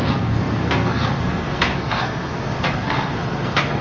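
Soft, regular ticking about once a second from a manual kick wheel turning while a throwing stick and rib work a wet clay pot, over a steady low hum.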